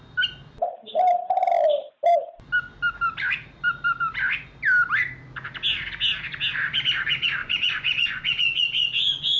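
Birds chirping and singing, many short calls overlapping in quick succession, densest in the second half, over a faint low hum; the birdsong cuts off just before the end.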